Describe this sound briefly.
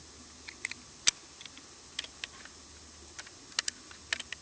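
Irregular sharp clicks of a Tikka M55 rifle being loaded with .243 cartridges and its magazine fitted.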